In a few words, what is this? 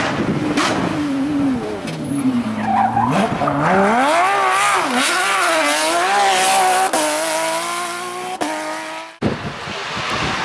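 rally car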